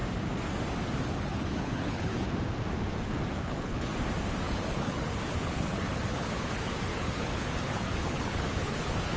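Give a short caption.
The Waikato River at Huka Falls rushing as white water through a narrow volcanic rock ravine: a loud, steady rushing of water.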